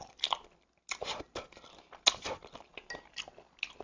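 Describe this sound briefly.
Close-miked eating of braised chicken heads: wet chewing, sucking meat off the bones and crunching small bones, in clusters of sharp clicks with short pauses between mouthfuls.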